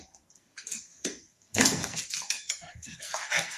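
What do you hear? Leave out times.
Two pugs play-fighting: short whines and barks mixed with quick, irregular clicks and scuffles of their claws and bodies on a tile floor.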